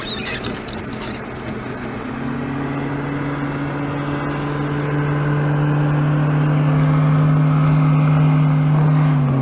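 Motorboat engine droning as a boat approaches, growing steadily louder, its pitch dropping slightly near the end as it slows.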